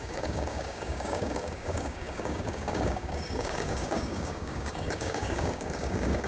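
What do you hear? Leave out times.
A white fridge lying on its side scraping and rattling along the asphalt as a bicycle drags it, over city street traffic noise.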